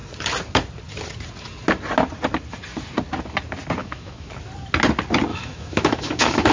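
Plastic storage box lid being fitted and pressed shut: sharp plastic knocks and clicks, a few near the start, then clusters of clatter around five and six seconds in as the box is handled and lifted.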